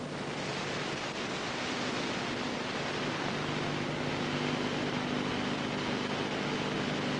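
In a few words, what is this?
tape noise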